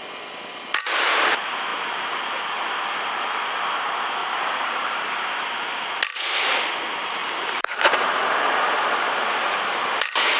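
Air rifle shots: four sharp cracks, unevenly spaced, over a steady background hiss.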